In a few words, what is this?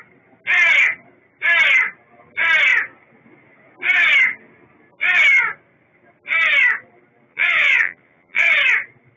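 cat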